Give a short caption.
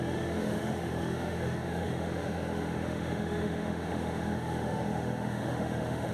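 ATV engine running steadily while driving.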